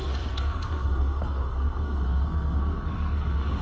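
2016 Honda Civic LX's 2.0-litre four-cylinder engine idling in park, a steady low hum heard from inside the cabin.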